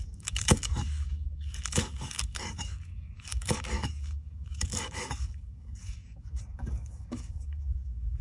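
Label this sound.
knife chopping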